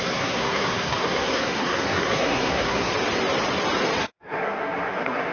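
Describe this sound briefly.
Steady roar of floodwater rushing through a street in a heavy downpour.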